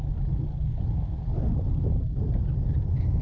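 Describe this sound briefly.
Motorcycle ride: a steady low rumble of the engine and wind buffeting the microphone, with a few faint clicks and rattles.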